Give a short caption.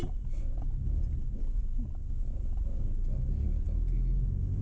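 Car engine and road rumble heard from inside the cabin as the car climbs a steep road slowly.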